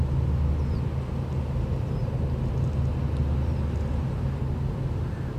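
A passing ship's engine running with a steady low drone. A few faint short high chirps sound over it.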